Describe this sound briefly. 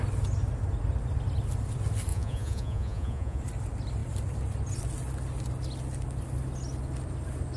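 Scattered light thumps, patters and rustling in low ground-cover as a caught fish is grabbed and handled on the grass, over a steady low rumble.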